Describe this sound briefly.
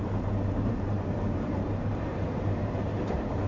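JR West 221 series electric train running at speed: steady rumble of wheels on rail with a constant low hum.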